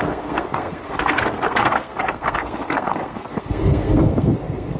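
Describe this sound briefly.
Passenger train running over the rails with a steady rattle and rumble.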